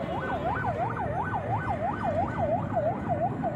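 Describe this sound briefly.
Emergency vehicle siren in a fast yelp.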